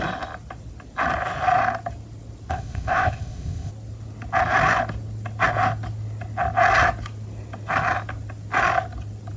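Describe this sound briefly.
Close, audible breathing through the nose.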